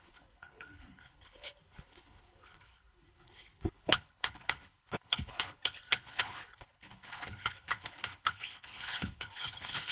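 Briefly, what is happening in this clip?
Metal hand tool scraping and clinking against a hard surface, with irregular bursts of quick taps.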